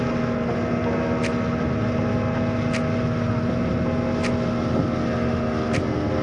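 Small river boat's motor running steadily at cruising speed, with water rushing past the hull and wind on the microphone.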